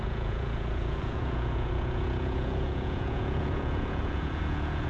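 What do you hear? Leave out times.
Honda Super Cub C125's single-cylinder four-stroke engine and exhaust while riding.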